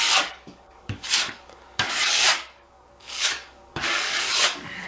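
Steel drywall taping knife scraping across the wall in about five swipes, spreading a top coat of joint compound over a patched hole.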